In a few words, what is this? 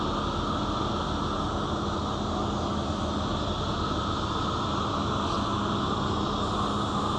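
workshop machinery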